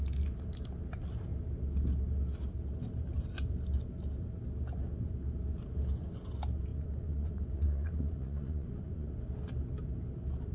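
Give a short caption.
A Samoyed dog biting and chewing chunks of raw apple, irregular crisp crunches throughout, over a steady low hum.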